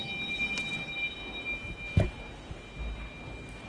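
A small bell, struck just before, rings on with several high steady tones that slowly fade away. A single knock comes about two seconds in.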